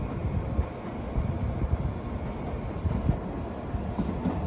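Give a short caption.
Electric commuter train running along the tracks below.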